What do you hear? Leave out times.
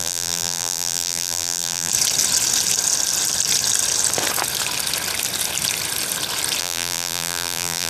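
Small garden waterfall.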